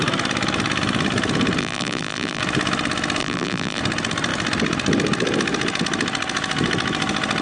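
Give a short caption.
Single-cylinder diesel engine of a two-wheel walking tractor running steadily and loudly with a rapid, even firing beat, under load as it drags a trailer of rice sacks through deep mud.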